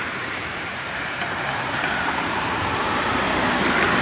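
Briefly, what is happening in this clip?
Highway traffic noise as an intercity coach and other vehicles approach and pass on the road.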